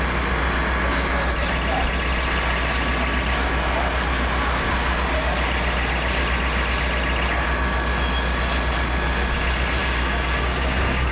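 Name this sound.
fire engine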